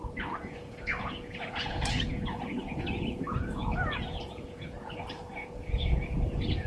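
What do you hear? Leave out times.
Wild birds chirping and calling, with many short, overlapping calls, over a faint steady hum and a low rumbling noise that comes and goes.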